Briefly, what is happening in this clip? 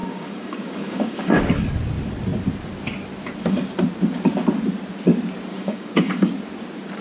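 A seasoning stick rubbed over the underside of a Lodge cast iron skillet.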